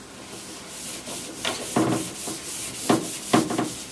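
Whiteboard eraser rubbing across a whiteboard in a series of back-and-forth wiping strokes, starting about half a second in.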